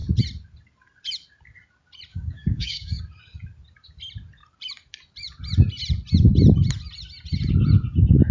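Small birds chirping over and over, short high rising-and-falling notes in quick runs. Two stretches of low rumbling noise, one in the middle and one near the end, sit under the chirps.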